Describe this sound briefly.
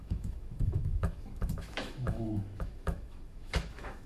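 Irregular light clicks and taps with a few low thumps: desk handling noise at a meeting table.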